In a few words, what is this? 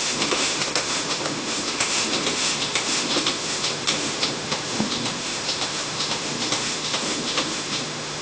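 clicks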